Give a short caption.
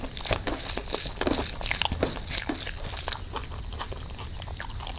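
Close-up eating sounds: crisp fried papad crunching and crumbling, rice and mashed potato squished and mixed by hand on a steel plate, and chewing. Many small irregular crackles and clicks.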